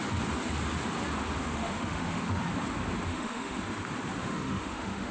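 Steady rain falling on a paved street, heard as an even hiss with no breaks.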